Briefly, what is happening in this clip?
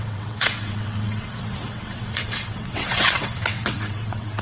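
Street hockey stick and ball knocking on asphalt.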